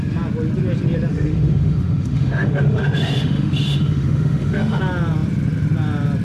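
A man speaking loudly to a gathered crowd, over a constant low rumble.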